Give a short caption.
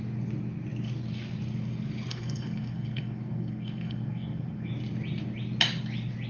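A few sharp clicks and knocks from a hand-held lime squeezer being pressed and handled over a glass bowl.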